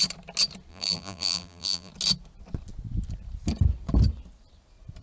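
Ratchet driving a T20 Torx bit clicking six times at a steady pace, about two and a half clicks a second, as it loosens a paddle-shifter screw on a steering wheel. About four seconds in come two louder dull knocks.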